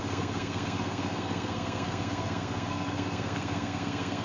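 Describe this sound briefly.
Band sawmill's power unit running steadily, an even mechanical hum with no change in speed or load.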